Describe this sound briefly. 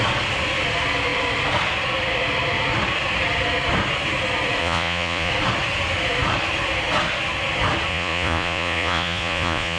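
Bulleid West Country class three-cylinder steam locomotive getting a train under way.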